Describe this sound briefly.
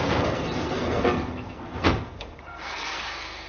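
An electric train's sliding doors working.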